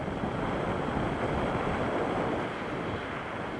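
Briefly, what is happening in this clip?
Airflow buffeting a camera microphone in paraglider flight: a steady rushing rumble and hiss that swells louder and eases off several times.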